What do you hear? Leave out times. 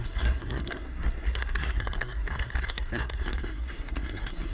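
Mountain bike riding over dirt singletrack: tyres rolling on packed dirt, with frequent clicks and rattles of the bike over bumps, under a steady rumble of wind on the microphone.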